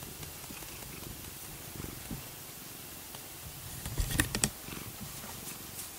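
Domestic cat purring faintly while being stroked, a low rumble throughout. About three and a half seconds in, a short burst of rustling clicks.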